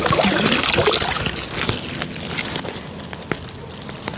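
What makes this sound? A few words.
rustling leaves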